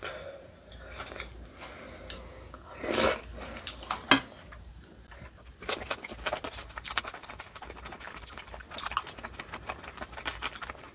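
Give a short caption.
Close-miked eating: wet chewing and mouth noises over noodle soup and green onion kimchi, with many short clicks of wooden chopsticks and a wooden spoon against a glass bowl.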